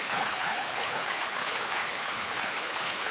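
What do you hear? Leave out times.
Audience applauding, a dense clapping that gradually thins.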